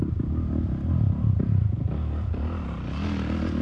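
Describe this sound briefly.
Motocross dirt bike engine running steadily.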